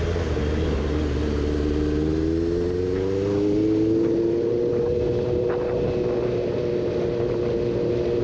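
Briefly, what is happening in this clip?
Motorcycle engine under way, its pitch climbing as it accelerates, holding steady.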